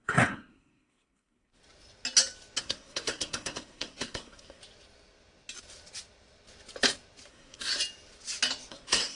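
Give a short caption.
Steel parts clinking and knocking as a welded square-tube frame and flat steel bars are handled and set down on a metal workbench.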